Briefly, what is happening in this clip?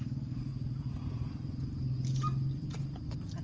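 A small engine running steadily with a low hum.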